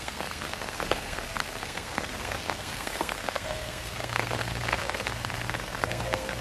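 Steady rain falling, with many individual drops tapping sharply close by.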